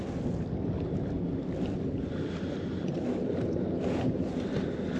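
Wind buffeting the microphone over lapping river water, while a magnet-fishing rope is hauled in hand over hand, with a few light knocks.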